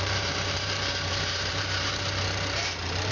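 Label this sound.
bulldozer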